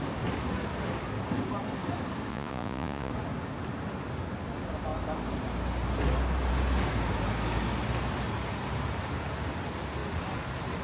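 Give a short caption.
Steady city road traffic heard from on board a Hong Kong double-decker tram, the tram's running noise mixed with buses and taxis.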